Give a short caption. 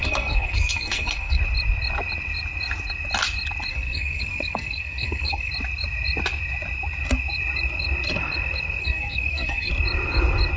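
Night insect chorus: crickets trilling on one steady high note.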